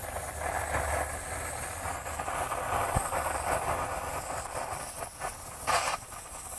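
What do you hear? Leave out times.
Gas blowtorch flame hissing steadily while it heats a clay crucible of molten metal, with three short dull low thumps along the way.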